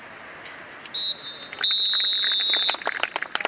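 Referee's whistle: a short blast, then a long steady blast lasting about a second. It is followed by scattered handclaps.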